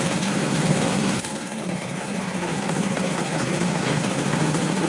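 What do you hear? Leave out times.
Sears Hydro-Trac garden tractor engine running steadily at idle.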